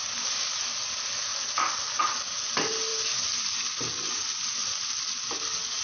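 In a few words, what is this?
frying onions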